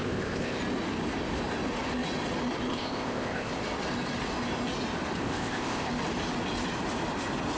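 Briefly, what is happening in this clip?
Railroad tank cars of a freight train rolling past: steady, loud noise of steel wheels running on the rails.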